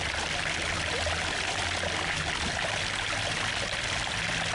La mondialement célèbre fontaine des éléphants de Chambéry en l'honneur du conte De Boigne .
6 October 2022, 16:30